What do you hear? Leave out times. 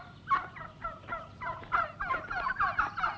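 A flock of domestic white turkeys gobbling, in rapid repeated calls that run on with little pause.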